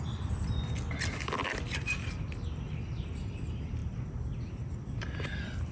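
Outdoor ambience with a steady low rumble and a few faint high bird chirps, broken about one and a half seconds in by a brief, louder rustle of something handled close to the microphone.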